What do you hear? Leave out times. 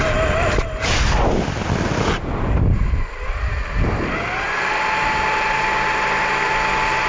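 Onboard sound of a 1:10 HobbyKing Desert Fox RC car. Its electric motor whines, wavering, as it drives over gravel.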